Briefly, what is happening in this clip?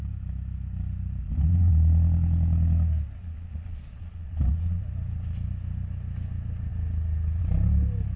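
Off-road 4x4 engine revving hard in repeated surges, rising and falling over and over.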